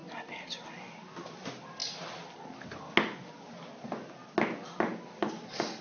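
Hushed whispering from people keeping quiet, with several short sharp clicks in the second half.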